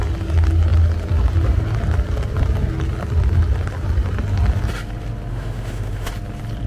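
Outdoor ambience: wind rumbling on the microphone over a crackling rustle of vegetation. About four and a half seconds in it turns quieter and steadier, with a few sharp clicks.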